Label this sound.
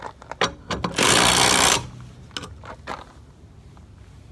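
impact driver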